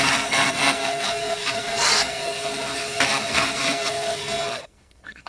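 3018 mini CNC router running: its small spindle motor whines steadily while the bit mills into end-grain hardwood, with the stepper motors moving the gantry. The machine sound stops suddenly about four and a half seconds in.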